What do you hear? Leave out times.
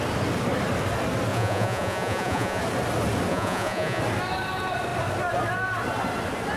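Spectators shouting and cheering, many voices calling out over one another, over a steady wash of splashing water from freestyle swimmers racing.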